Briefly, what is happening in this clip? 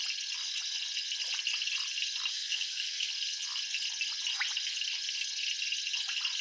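Steady night chorus of insects and frogs: a dense high-pitched ringing laced with many quick clicks.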